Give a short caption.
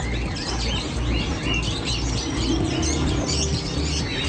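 Many caged birds, budgerigars among them, chirping constantly together, a dense chorus of short, overlapping high chirps.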